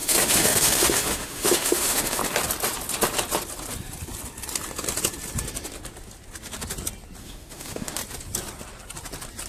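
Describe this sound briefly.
Birds calling around a mesh aviary.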